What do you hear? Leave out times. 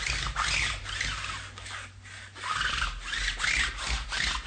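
Hands opening a 2018 Panini Contenders Optic Football hobby box, with wrapping and cardboard rubbing and crinkling.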